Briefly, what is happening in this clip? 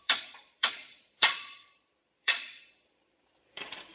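Hammer blows on steel at a truck's rusted torsion bar mount.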